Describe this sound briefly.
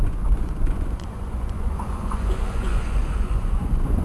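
Road noise inside the cabin of a moving 2008 Jeep Wrangler: a steady, loud low rumble of engine, tyres and wind.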